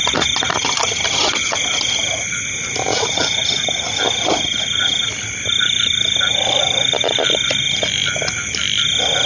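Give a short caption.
Frogs and insects calling in a night chorus.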